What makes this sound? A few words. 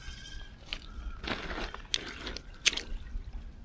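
footsteps in water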